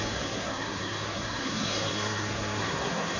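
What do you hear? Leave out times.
CNC machining centre spindle running at 8,000 rpm while a small end mill cuts hardened SKD61 tool steel: a steady mechanical hum with several held tones.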